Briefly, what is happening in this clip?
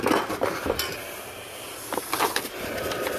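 Cardboard boxes and packaged parts being lifted and shifted inside a shipping carton.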